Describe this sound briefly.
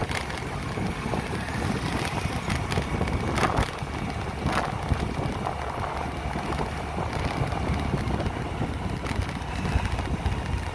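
Wind buffeting the microphone of an open two-wheeler riding along a road, with steady road and vehicle noise underneath and a few light knocks.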